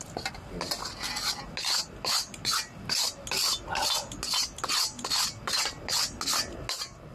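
Wooden spatula scraping the inside of an iron wok in quick, even strokes, about three a second, pushing the last of a stir-fry out into a pot.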